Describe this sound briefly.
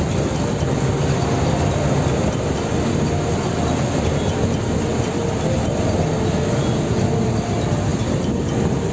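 Ashok Leyland bus's diesel engine and road noise heard in the driver's cab while under way, a steady rumble with rattle.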